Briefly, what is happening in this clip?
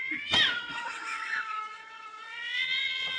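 Domestic cat yowling.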